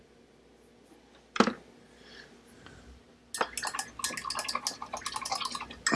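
Handling noise of plastic model parts: one sharp click, then about two and a half seconds of rapid small clicks and rattles as a plastic sprue and miniature parts are moved between the fingers, ending in a short louder rush of noise.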